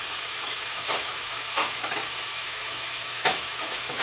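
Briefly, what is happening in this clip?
Hamburger patties sizzling in a frying pan on an electric stove, with a string of sharp clicks and knocks as the pan and the coil burner element are handled. The burner has been cutting out, and the element is being jiggled in its socket.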